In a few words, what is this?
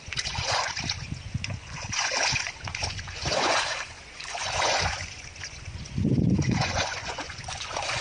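footsteps in mud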